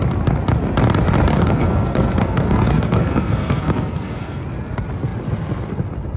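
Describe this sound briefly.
Aerial fireworks going off in quick succession, bangs and crackling bursts packed close together.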